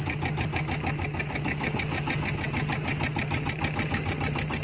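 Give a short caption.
Small fishing boat's engine running steadily, with a fast, even pulsing beat.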